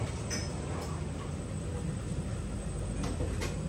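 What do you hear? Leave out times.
Restaurant room noise: a steady low rumble with a few light clicks of chopsticks and tableware.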